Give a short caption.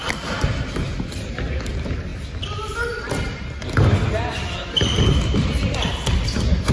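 Indoor soccer on a hardwood gym floor: a ball is kicked and thuds off the floor again and again, amid players' and onlookers' voices echoing in the hall.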